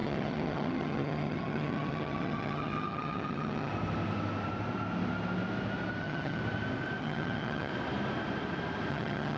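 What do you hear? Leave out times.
Class 66 diesel locomotive hauling a freight train through a station.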